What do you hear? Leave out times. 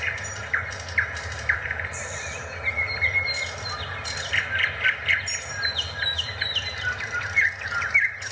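A dense chorus of small songbirds chirping and calling, full of quick downward-sweeping notes, over a steady low background hiss.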